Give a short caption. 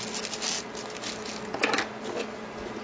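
Thin clear plastic bag crinkling as it is handled and opened.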